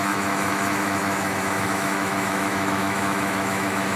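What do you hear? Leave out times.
Electric kitchen blender motor running steadily at high speed, blending watermelon with milk.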